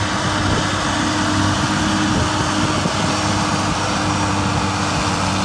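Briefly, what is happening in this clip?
Farm tractor's diesel engine running steadily with an even low hum as it pulls a rotary tiller through tall weeds and passes close by, over a rough churning noise from the work.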